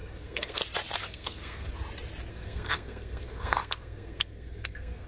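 Plastic spray bottle packed with water beads being crushed under a slowly rolling car tyre: a run of crackles and sharp pops as the plastic crunches and splits, over a low steady rumble from the car.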